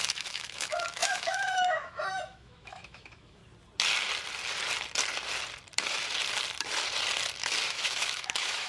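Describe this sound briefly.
Cockles tipped from a basket into a metal wok of boiling water and stirred with a wooden spoon, the shells clattering against one another and the pan.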